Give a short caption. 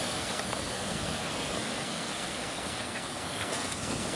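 Baltic Sea surf breaking and washing up a sandy beach: a steady rushing that swells and ebbs as the waves come in.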